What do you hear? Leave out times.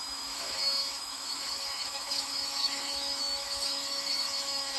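Hand-held rotary tool running with a fine drill bit, boring small holes into the planked wooden hull of a model ship.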